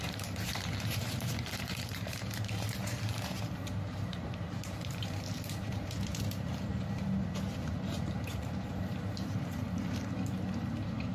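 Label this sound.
paper wrapper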